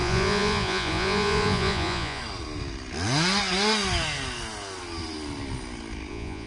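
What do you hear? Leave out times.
Stihl MS 362 two-stroke chainsaw at full throttle cutting into a standing conifer trunk, its pitch dipping and recovering as the chain loads up in the wood.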